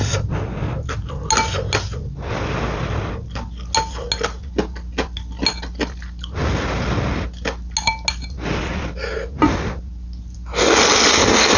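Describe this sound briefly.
Close-up mukbang eating sounds of instant ramyeon and radish kimchi.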